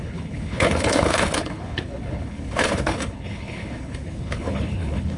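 Live bass flopping in a plastic weigh-in crate on a scale: two short bursts of rattling and splashing, about half a second in and about two and a half seconds in, over a low steady background rumble.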